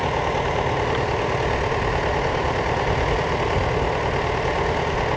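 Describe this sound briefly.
An engine idling, a steady unbroken drone.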